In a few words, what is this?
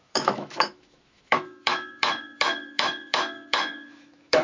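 hammer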